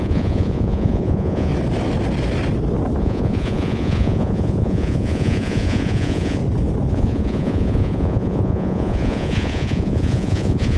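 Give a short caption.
Wind buffeting the microphone of a phone carried by a skier moving downhill, a loud steady rumble.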